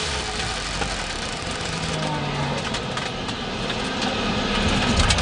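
Onboard sound of a historic sports racing car limping along slowly after a failure: wind and road noise over a low, uneven engine note at low revs, with a run of sharp rattling clicks near the end.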